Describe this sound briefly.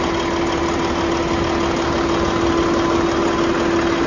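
Volvo A40E articulated dump truck's diesel engine idling steadily, heard close up in the open engine bay, with a constant hum held over the engine note.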